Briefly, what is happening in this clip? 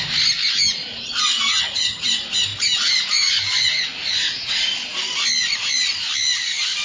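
Many caged parrots, sun conures among them, squawking and screeching at once: a dense run of shrill, overlapping calls with only a few short lulls.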